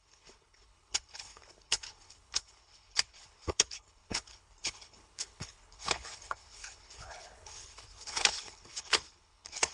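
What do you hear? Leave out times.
Garden spade digging into soil.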